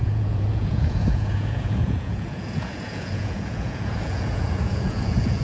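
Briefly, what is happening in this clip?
Outdoor street ambience.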